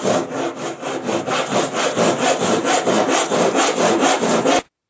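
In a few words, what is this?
hand saw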